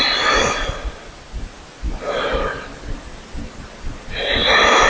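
A woman breathing audibly while holding a yoga twist: three soft breaths, the last one near the end the loudest and longest.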